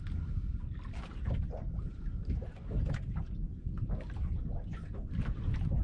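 Sea water lapping and sloshing against the hull of a small outrigger boat, with wind buffeting the microphone and scattered short knocks and splashes.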